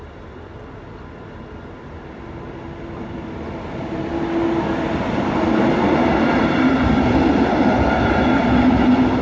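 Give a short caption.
Passenger train of blue-and-white coaches passing close by at a level crossing.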